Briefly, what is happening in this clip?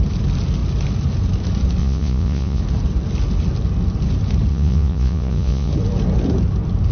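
Steady low rumble of a car driving on a wet road, heard inside the cabin.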